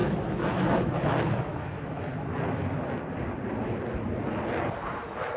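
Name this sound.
fighter jet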